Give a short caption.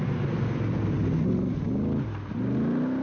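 1966 AC Cobra's V8 revving hard as the car pulls away and slides, the note rising and falling in several surges.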